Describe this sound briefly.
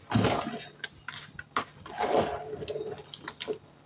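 A big metal pot of thick leafy afang soup being stirred with a long spatula.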